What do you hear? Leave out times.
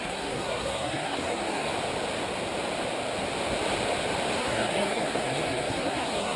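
Steady rushing wind noise on an open grass field, swelling and easing slowly, with no engine tone heard.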